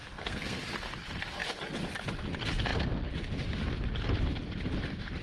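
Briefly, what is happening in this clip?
Mountain bike rolling fast down a leaf-covered dirt trail: a steady rough rumble of the tyres on dirt and leaves, with many small rattles from the bike over the bumps and wind buffeting the microphone.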